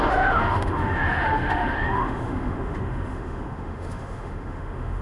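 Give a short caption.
Steady road and engine noise heard from inside a car at highway speed.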